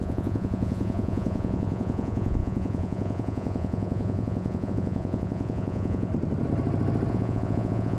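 A small vehicle engine running steadily with a rapid, even chugging, growing a little louder about six and a half seconds in.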